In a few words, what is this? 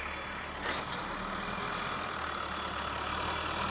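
backhoe loader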